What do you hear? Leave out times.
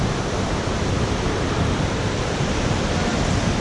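Wind buffeting a GoPro's microphone over a steady rushing noise, swelling into heavier low rumbles a few times.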